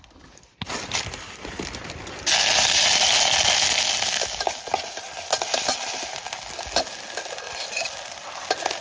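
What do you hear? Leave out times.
Beef and mixed vegetables stir-frying in a hot pan. A run of sharp taps comes first.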